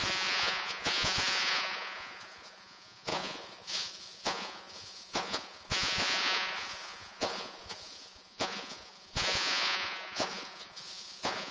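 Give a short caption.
Consumer aerial fireworks going off in a continuous series.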